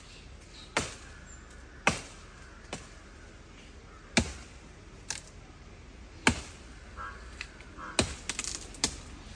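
Sharp chopping strikes of a blade hacking at plant stems and branches, about ten of them spaced roughly a second apart, with a quick run of several knocks about two-thirds of the way through.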